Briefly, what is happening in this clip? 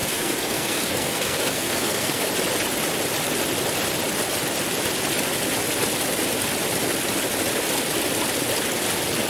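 A massive waterfall: a steady, unbroken rush of falling water with no swells or pauses.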